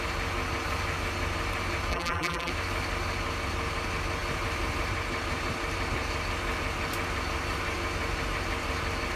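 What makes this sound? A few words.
machine hum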